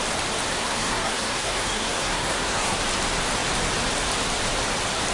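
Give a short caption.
Steady rain falling, an even hiss of many drops.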